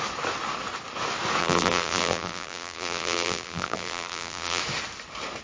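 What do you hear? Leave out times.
Cardboard shipping box being opened by hand: flaps handled with many small clicks and scrapes, and paper inside rustling and crinkling.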